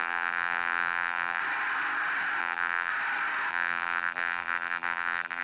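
Power drill running steadily under load, a 1-inch bit boring the bolt hole into the edge of a wooden door through a lock-installation jig.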